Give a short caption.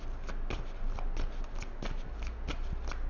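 A deck of tarot cards shuffled by hand.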